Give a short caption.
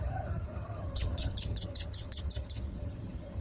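Velvet-fronted nuthatch calling.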